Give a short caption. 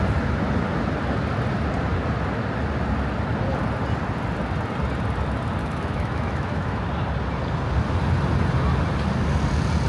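Steady road traffic noise from a busy city street.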